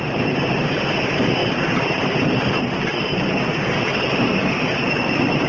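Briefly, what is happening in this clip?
Peanut brittle cutting machine running, its conveyor belt and rollers making a steady mechanical noise.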